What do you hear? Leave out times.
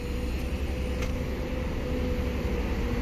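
Intercity coach bus's diesel engine running low and steady as the bus pulls away and drives slowly past close by.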